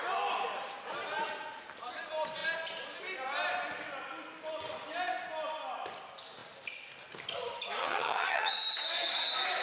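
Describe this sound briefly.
A handball bouncing repeatedly on an indoor court floor, with voices calling throughout, echoing in a large sports hall.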